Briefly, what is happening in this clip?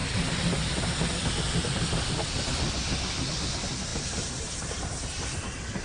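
BR 50 steam locomotive working past at close range.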